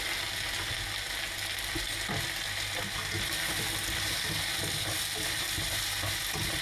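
Pangasius fish pieces and sliced celery sizzling in hot oil in a non-stick frying pan, stirred with a plastic spatula that scrapes and clicks against the pan now and then.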